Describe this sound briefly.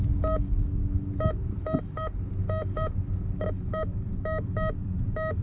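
Garrett Ultra GTA 1000 metal detector beeping at a buried target.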